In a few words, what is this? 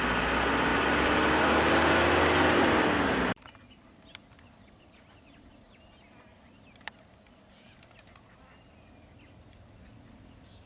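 vehicle engine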